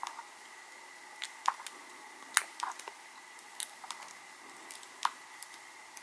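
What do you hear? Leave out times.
Small hand cutters snipping and peeling the foil pouch of a lipo battery cell.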